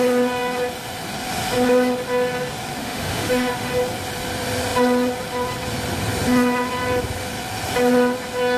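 CNC router spindle carving a wooden panel: a continuous cutting hiss with a buzzing tone that breaks in and out about every one and a half seconds as the bit works through the relief pattern.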